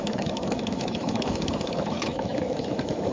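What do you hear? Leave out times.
2-inch-scale live-steam Shay geared locomotive running with its train: a rapid, even clatter from its engine and wheels on the rails.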